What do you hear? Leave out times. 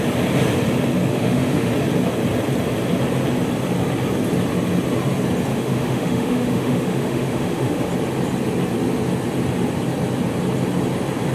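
Outad steel windproof gas stove burning at full flame just after being lit.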